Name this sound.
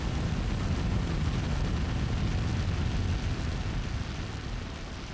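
noise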